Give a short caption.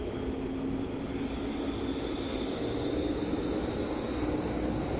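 Berlin U-Bahn type H train heard from inside the car in a tunnel: wheels and rails rumbling, with a faint traction-motor whine that rises slowly in pitch and grows a little louder as the train gathers speed.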